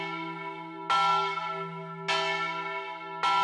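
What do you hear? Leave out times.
A single large bronze church bell swung full-circle by its electric motor in a steel frame.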